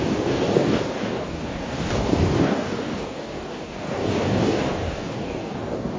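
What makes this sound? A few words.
ocean surf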